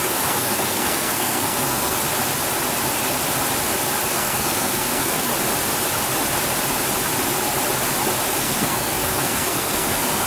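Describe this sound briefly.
Small mountain stream flowing steadily over a low rocky cascade into a pool, a constant babbling rush of water.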